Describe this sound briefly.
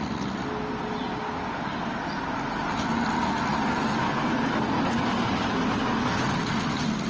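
Street traffic.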